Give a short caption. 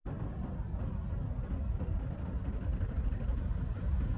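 Steady low rumble of road traffic around a moving bicycle.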